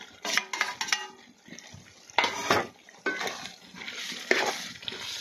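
A metal spoon stirring and scraping through thick masala in a metal pot, with a few ringing metal-on-metal clinks about half a second to a second in, then a series of separate scraping strokes.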